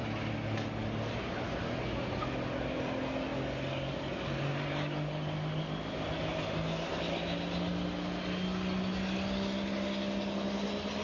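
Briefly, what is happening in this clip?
Turbocharged diesel engine of an International Harvester pulling tractor revving up slowly under load.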